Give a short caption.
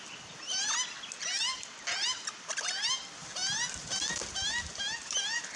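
Birds calling busily.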